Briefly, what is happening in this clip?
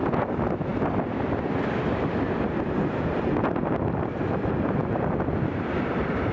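Freight train of tank wagons rolling past at speed.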